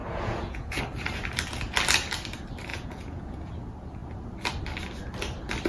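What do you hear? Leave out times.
Square sheet of origami paper being folded and creased by hand.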